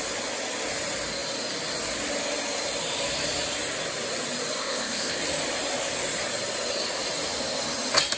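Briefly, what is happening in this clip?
Dyson DC25 ball upright vacuum running and being pushed across a hardwood floor, with a steady motor whine and rushing airflow.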